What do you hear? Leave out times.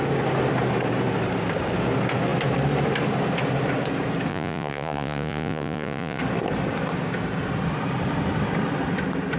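2005 Jeep Wrangler Unlimited Rubicon's 4.0-litre straight-six engine running at low speed, its revs rising and falling as the Jeep crawls over a rocky trail. Sharp clicks and knocks of the tyres on rock are scattered through it.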